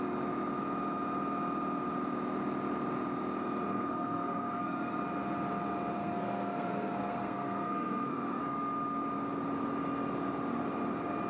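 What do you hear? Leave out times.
SNCF BB 7200 chopper-controlled electric locomotive pulling away with its coaches.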